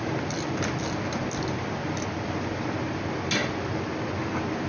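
Hand tools clinking lightly against the steel front hub and suspension parts during a front axle install. A quick, irregular run of clinks comes in the first two seconds, and one sharper clink about three and a half seconds in, over a steady background hum.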